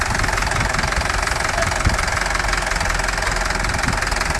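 Farm tractor's diesel engine running steadily at low revs, with a couple of short low thumps, the loudest near the end.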